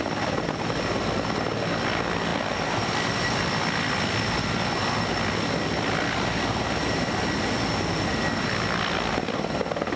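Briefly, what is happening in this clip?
Heavy-lift crane helicopter hovering, its rotor noise steady throughout, with a steady high whine over it, heard through the car's windshield.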